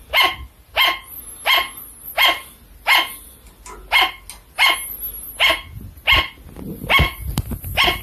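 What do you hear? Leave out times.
Sugar glider barking.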